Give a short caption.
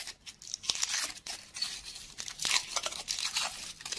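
Foil wrapper of a Kinder Surprise chocolate egg being handled and peeled off by hand. It starts with a few loud crinkling bursts and runs of quick clicks.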